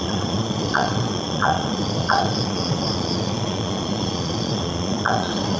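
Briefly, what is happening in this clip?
Night insect chorus of crickets and other insects: several steady high-pitched trills at different pitches.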